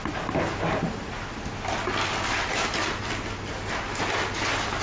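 Hands pressing brioche dough into a paper loaf mould: a few light knocks at first, then from about two seconds in a run of soft rustles and crinkles from the paper mould.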